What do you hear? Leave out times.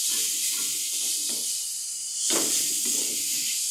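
Grated carrot sizzling in hot oil in an aluminium kadai, with a wooden spatula scraping and knocking against the pan as it is stirred.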